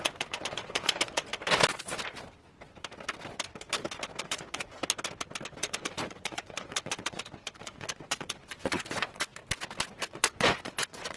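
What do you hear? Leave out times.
Steel cage wire clicking and rattling quickly as it is stretched and handled, with a few louder sharp snaps of a staple gun fastening it.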